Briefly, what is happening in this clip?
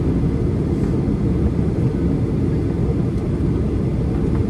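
Steady cabin noise of a Boeing 737-800 airliner on approach to land: engine and airflow noise, low and even, with no change in level.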